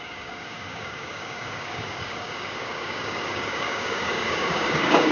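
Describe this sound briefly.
E655 series 'Nagomi' electric train approaching and passing close by: a rumble that grows steadily louder.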